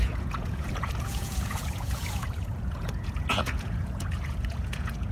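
Shallow water lapping and trickling at the shore's edge, with small clicks and a low rumble, and one short sharp sound about three seconds in.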